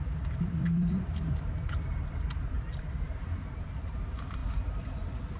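Steady low rumble of a car idling, heard inside the cabin, with a short low hum that rises and falls about half a second in and a few faint scattered clicks.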